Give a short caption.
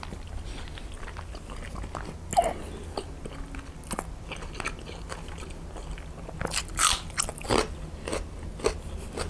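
Close-miked eating.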